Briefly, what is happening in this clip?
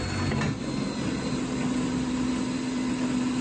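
Handheld electric drill running steadily, boring a bolt hole through aluminum tubing, its pitch shifting a few times as it cuts.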